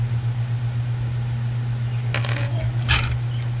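A small bent-metal hitch pin being pulled and handled, with a plastic toy trailer unhitched from a Lego car: a few faint clicks and a light metallic clink about two and a half and three seconds in, over a steady low hum.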